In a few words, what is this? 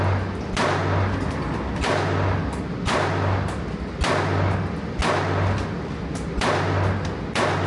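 pistol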